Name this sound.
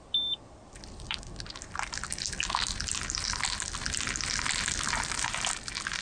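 scraping blade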